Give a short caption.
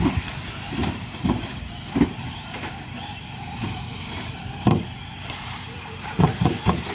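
Radio-controlled off-road cars racing on a dirt oval: a steady mix of motor whine and tyre noise on the dirt, broken by a dozen or so short, sudden thuds at uneven intervals.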